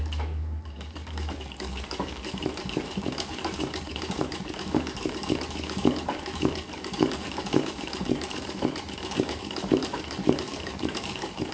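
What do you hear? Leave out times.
Sewing machine doing free-motion embroidery. A low hum comes first.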